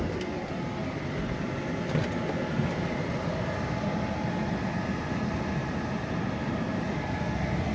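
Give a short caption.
Volvo FH500's 13-litre straight-six diesel idling steadily, heard from inside the cab.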